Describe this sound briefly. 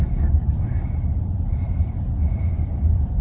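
Steady low rumble.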